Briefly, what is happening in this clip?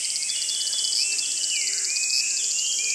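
Summer woodland ambience: a dense, shrill insect chorus drones steadily, stepping slightly in pitch a few times, while birds call over it with quick, repeated falling chirps.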